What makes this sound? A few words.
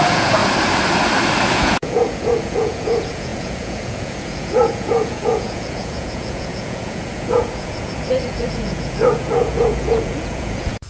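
animal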